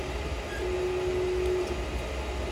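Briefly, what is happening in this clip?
Steady low hum and fan noise from a powered-on Creality CR-10 3D printer standing idle.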